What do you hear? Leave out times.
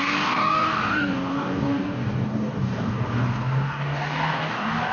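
Cars drifting through a corner on a race track: tyres squealing in long, wavering screeches while the engines rev up and down. Several cars slide past.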